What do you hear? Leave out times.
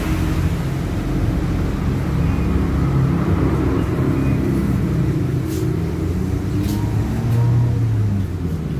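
A motor running with a steady low hum whose pitch wavers slightly, with a few faint clicks over it.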